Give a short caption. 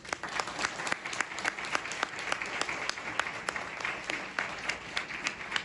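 Audience applauding in a hall.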